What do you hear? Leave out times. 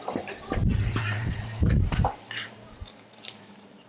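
A person drinking from a bottle close to the microphone: small wet mouth and bottle clicks.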